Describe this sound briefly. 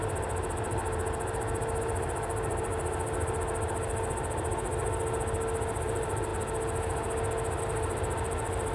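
Crickets chirring in a continuous high band over the steady hum of combine harvesters working the field.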